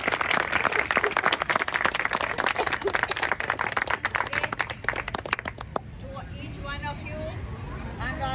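Audience of parents applauding with dense hand-clapping, which stops fairly abruptly about six seconds in. Voices follow near the end.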